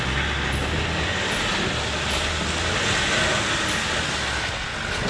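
Land Rover Defender engine running steadily under load as the truck crawls through deep mud, with a steady rushing noise over it.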